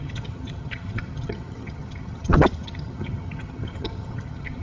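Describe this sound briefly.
Kitten eating from a dish: a run of small, quick, wet chewing and licking clicks.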